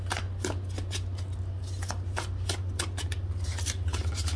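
A thick deck of reading cards being shuffled by hand: a quick, irregular run of light card slaps and clicks, over a low steady hum.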